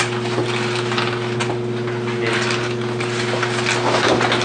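A steady low hum, with light crinkling and rustling of hanging bubble-wrap sheets, busiest near the end as the sheets are pushed aside.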